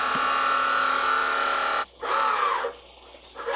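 Water-Right Sanitizer Plus softener control valve's drive motor running with a steady whine as it drives the valve back to its softening position; it cuts off suddenly a little past halfway. Two short voice-like sounds follow.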